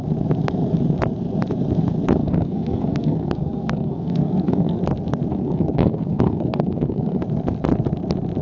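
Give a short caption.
Wind buffeting the microphone of a bicycle-mounted camera riding on wet pavement in the rain.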